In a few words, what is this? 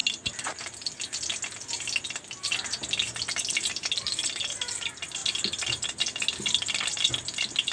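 frying oil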